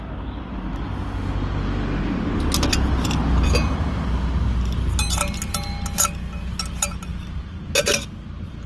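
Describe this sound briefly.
Stainless steel kettle lid being handled.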